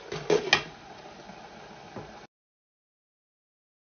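A glass pot lid clatters onto a frying pan with two or three sharp knocks about half a second in, over the soft simmer of chicken cooking in its juices. The sound cuts off abruptly about two and a half seconds in.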